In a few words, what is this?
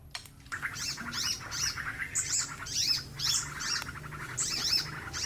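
spoon, birds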